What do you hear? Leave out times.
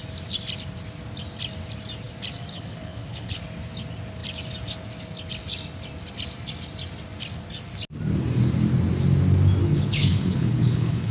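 Night-time nature ambience: crickets trilling steadily, with many short, high chirps over them.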